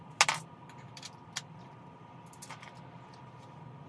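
Wooden parts of a rigid heddle loom being handled during assembly: one sharp click about half a second in, then a lighter click and a few small taps.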